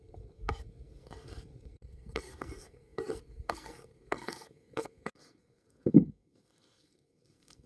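A cooking utensil stirring and scraping against cookware in a run of short strokes, then one dull thump about six seconds in.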